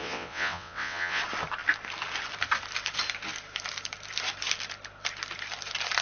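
Plastic and paper packaging of a diamond painting kit crinkling as the rolled canvas is unwrapped and its small plastic bags of drills and tools are handled, in many short, irregular crackles.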